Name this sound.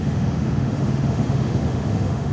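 engine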